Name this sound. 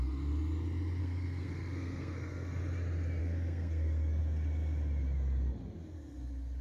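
wheel loader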